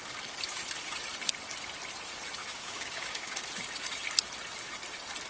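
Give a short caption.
Water trickling steadily into an aquaponic fish tank.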